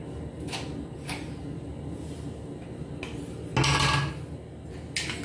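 Hard objects being picked up and handled: a few light clicks and knocks, with one louder clatter about three and a half seconds in.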